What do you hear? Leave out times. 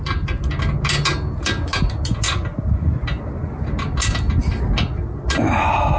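Scattered light clicks and taps, metal on metal, from a receiver-hitch bolt on its feed wire being worked inside the RV's frame tube, where the bolt keeps catching and won't come through.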